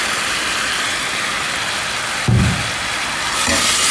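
Chicken in oyster sauce sizzling in a stainless steel pan, a steady hiss. A low thump about halfway through, then a metal spoon scraping and clinking against the pan near the end as it is stirred.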